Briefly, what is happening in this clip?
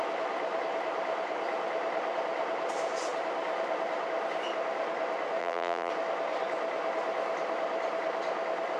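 Interior ride noise of a MAN NG 313 articulated city bus: steady running noise with a constant whine and a few sharp rattles or knocks.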